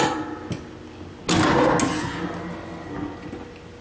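Clamshell heat press opened at the end of a press: a click as the handle unlatches, then a louder metallic clunk about one and a half seconds in as the upper platen swings up, ringing briefly before it fades.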